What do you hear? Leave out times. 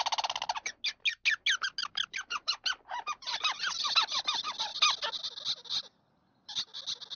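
Indian palm squirrel chirping. A fast, buzzy trill comes first.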